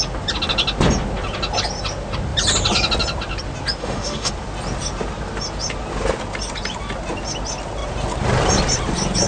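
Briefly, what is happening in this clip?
Aviary finches and canaries chirping with short, high calls, with wings flapping as birds fly between perches.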